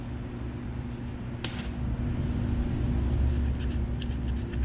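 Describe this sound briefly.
Scattered light metal clicks and taps as the parts of a power steering control valve are unscrewed and worked loose by hand, over a steady low hum.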